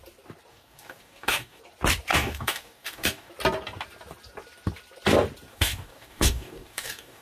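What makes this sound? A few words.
bamboo splitting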